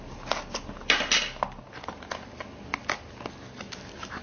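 A knife slicing through the seal of a small cardboard box, with one longer rasping cut about a second in, then scattered clicks and crinkles as the cardboard flaps are pulled open and the wrapped part inside is handled.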